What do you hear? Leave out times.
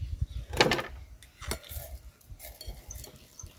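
Cutlery and dishes clinking in scattered sharp clicks as the barbecued beef rib is cut and served.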